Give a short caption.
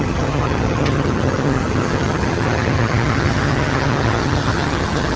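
Steady road-traffic noise: a continuous low rumble with hiss above it and no break.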